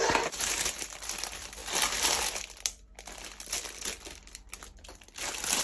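Plastic fruit punnet with a film lid crinkling as it is handled and slid across a countertop, in a few separate bursts of rustling.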